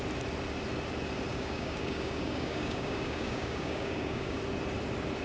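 BR Class 08 diesel shunter's English Electric six-cylinder engine idling steadily, a low rumble with a constant hum.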